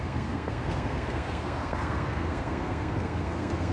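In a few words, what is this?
traffic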